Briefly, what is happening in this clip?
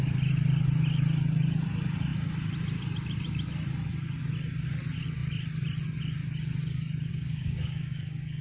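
Outdoor ambience.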